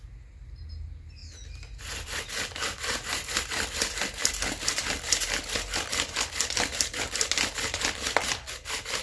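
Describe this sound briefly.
Wooden bow drill in use: the spindle twisting back and forth in the fireboard under the handhold, a dry, rapid scraping chatter that swells and falls with each stroke of the bow as it grinds for an ember.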